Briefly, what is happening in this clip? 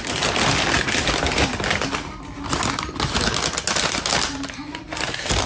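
Paper bags rustling and crinkling irregularly as a brown kraft-paper bread bag is pulled out of a white paper shopping bag and handled.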